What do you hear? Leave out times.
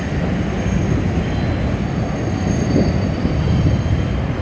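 R142 subway train running on the elevated line: a steady rumble of wheels on rail, with a faint high wheel squeal.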